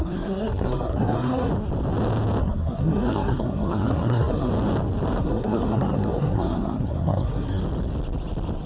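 Blade 350 QX quadcopter's motors and propellers whirring loudly up close, heard from the GoPro mounted on it, with wind buffeting the microphone. The motors cut off suddenly near the end as the drone sets down.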